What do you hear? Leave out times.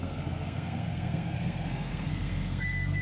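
Heavy diesel dump truck engine running hard and revving under load, its exhaust loud.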